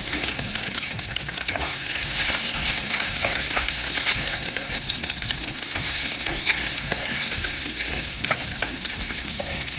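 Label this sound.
frying onions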